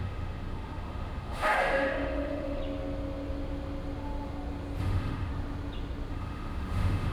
德林寺, Luzhu Dist., Taoyuan City - In the temple
In the temple, traffic sound, firecracker, Bells, drum
Luzhu District, Taoyuan City, Taiwan